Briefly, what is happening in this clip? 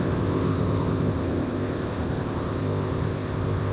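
A steady, low engine-like hum holds at an even pitch over the constant rush of river water.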